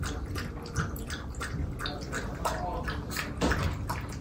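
A dog lapping water from a bowl, a quick run of wet laps, several a second.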